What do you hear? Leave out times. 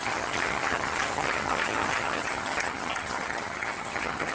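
Audience applause, a crowd of many people clapping.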